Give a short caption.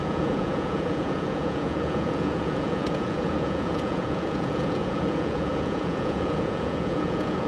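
Steady noise inside a car cabin while driving on snow-covered streets: engine and tyre rumble, with a faint steady whine.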